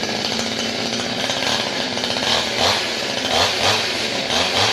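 Imitation-Stihl 24-inch two-stroke chainsaw running just after a choke start, with the choke now off. It idles steadily, then from about halfway in the throttle is blipped in a series of short revs, roughly two a second.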